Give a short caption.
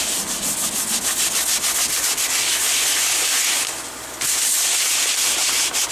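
A paper towel scrubbed hard back and forth across the plastic underside of a ThinkPad T61 laptop, rubbing off sticky label-adhesive residue. It comes in runs of rapid strokes broken by a few short pauses.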